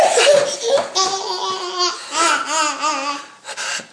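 A toddler laughing, high-pitched, in a run of bursts with short pauses between, loudest in the first second.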